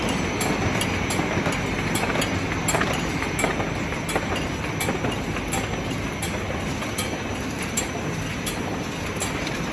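Carton folder-gluer machine running: a steady mechanical clatter of belts and rollers over a low hum, with regular light clicks repeating.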